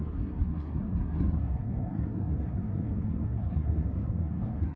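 Strong sandstorm wind buffeting the microphone, a dense steady low rumble. It cuts off suddenly near the end.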